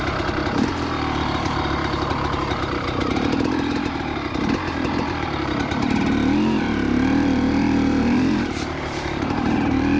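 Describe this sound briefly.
Gas Gas EC 300 two-stroke single-cylinder engine under throttle, its pitch rising and falling as it is revved.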